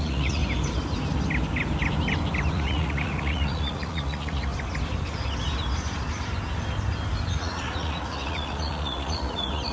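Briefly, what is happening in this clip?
Morning chorus of many songbirds: overlapping chirps, whistles and fast trills over a steady low rumble.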